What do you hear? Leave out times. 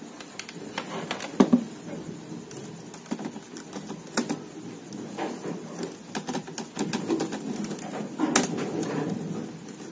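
Keystrokes on a computer keyboard, typed slowly and unevenly with short pauses, a few keys struck harder than the rest.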